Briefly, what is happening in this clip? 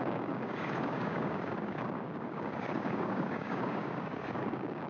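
Bass Cat Eyra bass boat running across open water: a steady rush of wind on the microphone mixed with hull and water noise.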